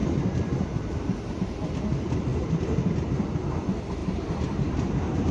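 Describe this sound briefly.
Eastern Railway electric suburban local train running past close by. Its wheels make a steady rumble on the track, with faint clicks as they cross rail joints.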